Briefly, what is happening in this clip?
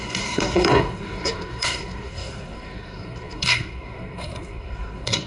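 Light handling noise as small statues and objects are moved about and set down on a shelf: scattered knocks, clicks and scrapes.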